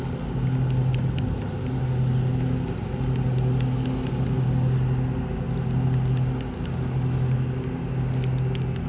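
A steady motor-like hum at a constant pitch, swelling and fading about every second and a half, with a few faint ticks over it.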